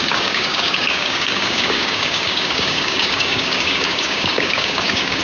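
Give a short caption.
Masala-coated chicken wings deep-frying in hot oil in a kadai: a steady sizzle with many small crackles and pops.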